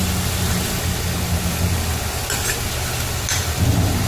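Onion-tomato masala sizzling steadily in a stainless steel frying pan, with two sharp taps about a second apart as an egg is cracked into the pan.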